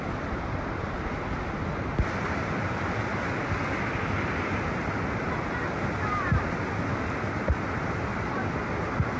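Fast-flowing floodwater rushing down a street in a steady wash of noise, with a few short dull thumps scattered through it.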